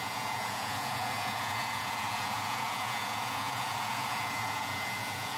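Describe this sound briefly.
Hair dryer running steadily, blowing on a dog's fur, with a thin high whine over the rush of air.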